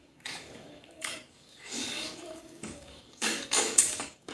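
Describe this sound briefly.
Close-miked eating of a fried fish head by hand: wet chewing, sucking and smacking mouth sounds in irregular bursts.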